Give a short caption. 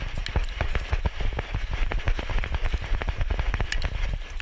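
Rapid thumping and rustling of a running dog's paws and body, picked up close by a GoPro camera strapped to its chest harness.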